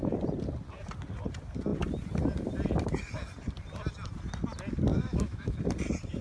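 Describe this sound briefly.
A football being passed back and forth between players on grass.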